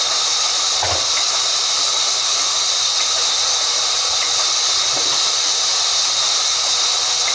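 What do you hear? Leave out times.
Vertical band saw in a sawmill running steadily as its blade rips lengthwise through a log, making a constant high hiss.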